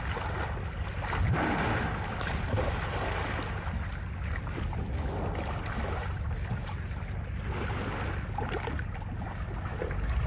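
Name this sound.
water splashing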